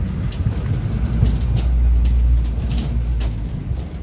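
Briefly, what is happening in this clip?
A vehicle running, heard from on board.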